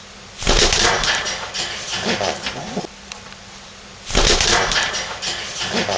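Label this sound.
pigeon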